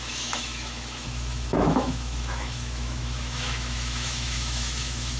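Seasoned food sizzling in a hot frying pan, with a sharp knock and a short rattle about one and a half seconds in.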